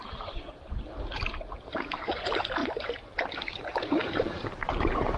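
Small, irregular splashes and trickling water from a small hooked brown trout being brought in and handled in the stream.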